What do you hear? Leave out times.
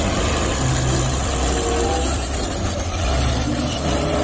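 Caterpillar crawler bulldozer's diesel engine running steadily.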